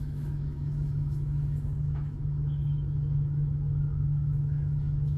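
Steady low mechanical hum with a deep rumble under it, holding one even pitch throughout.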